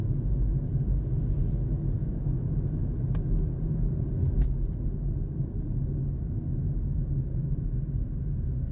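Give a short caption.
Car driving, heard from inside the cabin: a steady low rumble of engine and road noise.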